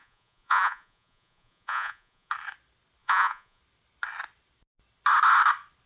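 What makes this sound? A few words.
radio static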